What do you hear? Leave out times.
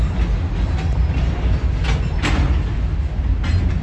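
Freight train of open-top gondola cars rolling past: a steady low rumble of wheels on rail, with irregular clicks and clanks as wheels cross rail joints.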